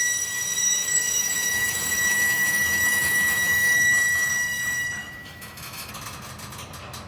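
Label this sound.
freight train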